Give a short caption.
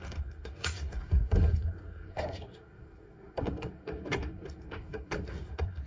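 Aspen 2 two-stroke fuel pouring from its plastic bottle into a Stihl MS251 chainsaw's fuel tank, a faint liquid trickle.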